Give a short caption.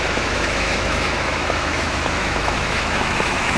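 Road traffic on a wet, slushy street.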